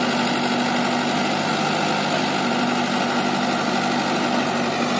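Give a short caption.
Diesel engine of a Tata 315E backhoe loader running steadily beside a Mahindra 575 DI tractor.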